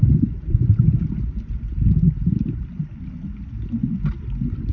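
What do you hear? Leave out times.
Muffled underwater water noise picked up by a submerged camera: water rushing and sloshing over the housing in uneven surges as the snorkeler swims, with scattered faint clicks.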